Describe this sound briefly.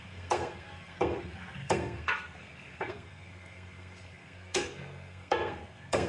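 Meat cleaver chopping chicken on a wooden log chopping block.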